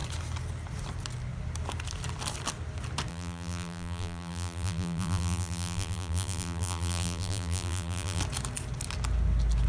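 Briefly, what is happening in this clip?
Thin plastic courier mailer pouch crinkling and rustling as it is handled and torn open.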